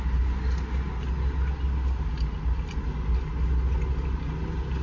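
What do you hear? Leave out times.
Steady low rumble of a running car heard from inside the cabin, with faint small clicks and chewing from eating.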